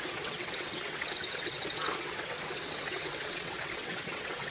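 Steady outdoor background hiss, with a high, fine trill from about a second in until about three and a half seconds in.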